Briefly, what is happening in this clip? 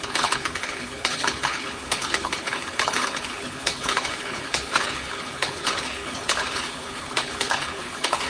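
LEGO Great Ball Contraption stepper module running: small plastic LEGO balls clicking and clattering as the motor-driven steps lift them, over a steady mechanical hum.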